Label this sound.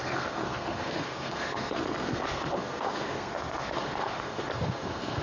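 dog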